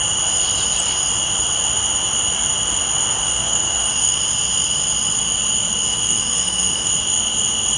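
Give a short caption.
Night chorus of crickets: a steady high trill that never lets up, over a low background hiss.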